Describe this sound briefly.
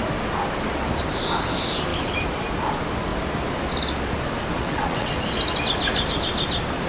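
Male Oriental Greenfinch singing.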